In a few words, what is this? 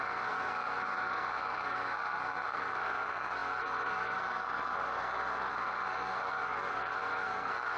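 paramotor engine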